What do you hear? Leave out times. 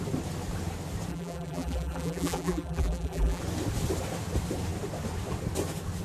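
Boat engine running steadily under wind and sea noise, with a few short knocks from handling on the deck.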